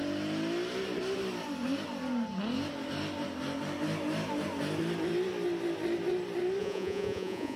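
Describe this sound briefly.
Diesel-swapped Toyota Supra's engine revving hard during a burnout, with the rear tyres spinning and smoking.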